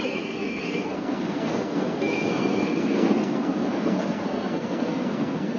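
Steady mechanical running noise, with a thin high squealing tone coming and going over it.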